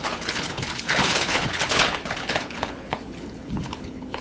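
Spoon stirring ramen noodles and chopped sausage in a plastic tub, with irregular scraping and light clicks of the spoon against the container, busier in the first half.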